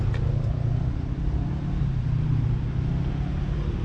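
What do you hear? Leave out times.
Steady low rumble of outdoor background noise.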